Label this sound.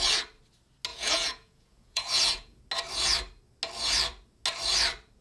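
file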